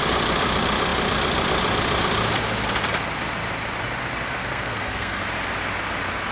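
Engine of a waiting road vehicle idling with a low, even throb. About three seconds in it drops away and leaves a quieter steady hum.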